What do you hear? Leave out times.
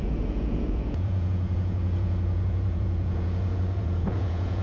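A moving BNSF diesel freight locomotive: a steady low engine drone with wheel and track rumble.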